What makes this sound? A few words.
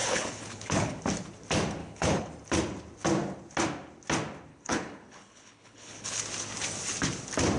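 clay patting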